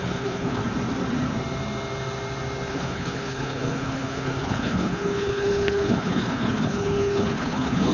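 Large-format MINGDA MD-756 3D printer running: its stepper motors hum in steady tones that jump to new pitches every second or so as the axes change speed, over a steady hiss. A single sharp click about five and a half seconds in.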